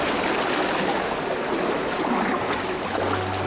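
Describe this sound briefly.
Steady rushing of running stream water.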